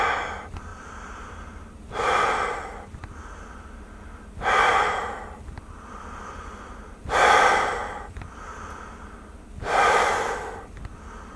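A person breathing hard through an elastomeric respirator (Prescient X NanoMask) with both palms cupped over its filter material: five loud, rushing breaths about every two and a half seconds, with fainter breaths between. This is a check of whether glasses fog from moisture coming through the filter or from a leaking face seal.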